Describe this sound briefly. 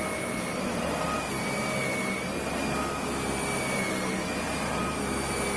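Dyson upright vacuum cleaner running on thick carpet, a steady high motor whine that wavers slightly in pitch as the cleaner head is pushed back and forth.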